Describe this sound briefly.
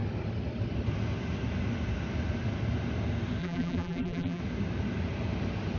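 Boeing 737-900ER's CFM56 turbofan engines running at taxi power: a steady jet rumble that grows gradually louder as the airliner approaches.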